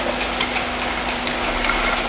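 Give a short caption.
Young fancy mice scampering over wood shavings and a plastic tub: light, irregular clicks and scratches of their small claws, over a steady low hum.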